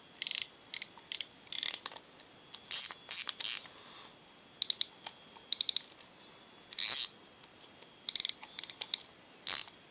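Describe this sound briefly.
Okuma Undertaker UR50 rear-drag fixed-spool reel being worked by hand, its mechanism clicking. A few faint ticks come first.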